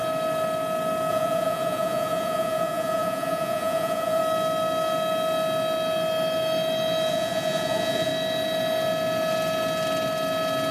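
Helicopter heard from inside the cabin in steady flight: a loud, unchanging high turbine whine with several overtones above a dense, rushing engine-and-rotor noise.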